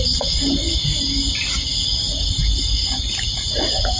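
Crickets calling at night, a steady high trill of rapid even pulses, with a few faint clicks nearby.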